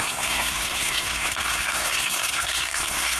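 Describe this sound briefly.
Wheat fritters sizzling in hot oil in a small metal frying pan, a dense, even crackle.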